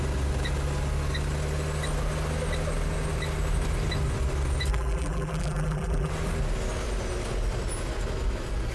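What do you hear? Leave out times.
The Cummins diesel engine of a 2005 Autocar Xpeditor garbage truck, heard from inside the cab as the truck drives along.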